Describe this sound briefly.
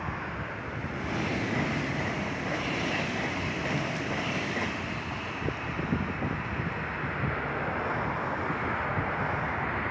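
A Siemens Mireo electric multiple unit passes on the tracks below.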